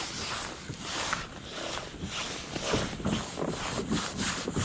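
Wind buffeting the microphone over water noise around a kayak, with small irregular knocks and rubs.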